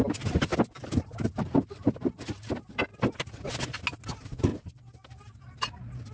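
Irregular knocking, clattering and scraping of plywood sheets and boards being picked up and moved on a wooden plank floor, with two louder thumps, about two seconds in and just before five seconds.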